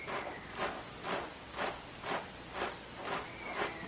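A colony of warrior wasps (Synoeca) drumming in unison on their paper nest, a rhythmic rasping beat about twice a second. It is their warning display when the nest is threatened. A steady high-pitched whine runs behind it.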